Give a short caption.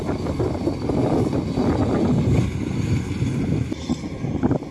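Thai-built 105-model rice combine harvester running while it cuts and threshes standing rice, its engine and threshing machinery making a steady, loud mechanical din.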